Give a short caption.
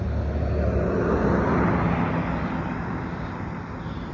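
A passing vehicle.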